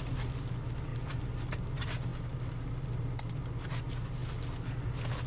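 Foam packing blocks and plastic-wrapped equipment being handled and pulled out of a cardboard box, with irregular rustling and crinkling, over a steady low hum.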